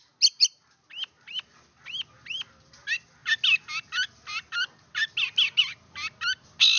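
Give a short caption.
Long-tailed shrike (cendet) singing fast.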